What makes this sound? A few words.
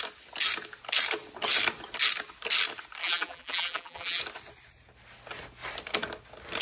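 ratchet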